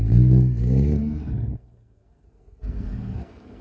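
Car engine revving hard, its pitch climbing, then cut off abruptly a little under two seconds in. After about a second of near quiet the engine is heard again briefly, then more faintly.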